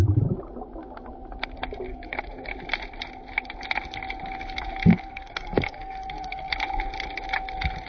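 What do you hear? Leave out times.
Underwater sound picked up by a diving camera.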